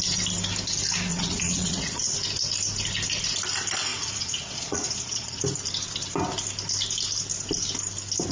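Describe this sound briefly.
Oil sizzling and crackling steadily under a moringa-leaf and egg omelette frying in a stainless steel pan.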